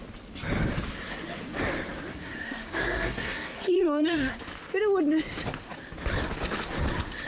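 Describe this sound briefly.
Wind rushing over the handlebar camera's microphone with the rumble of mountain bike tyres on a fast gravel and dirt trail descent.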